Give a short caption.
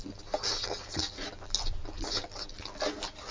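A person chewing a mouthful of rice and greens close to the microphone, with a dense run of wet mouth clicks and smacks.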